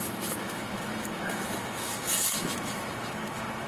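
A single short, sharp snick about two and a half seconds in: a folding knife's plain-edge blade slicing through paracord in one clean pass.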